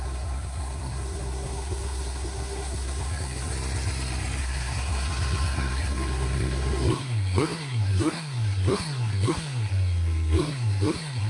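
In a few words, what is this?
motorcycle engine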